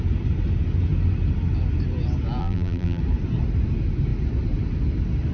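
Airliner cabin noise: the steady low rumble of the engines and airflow heard from inside the cabin in flight.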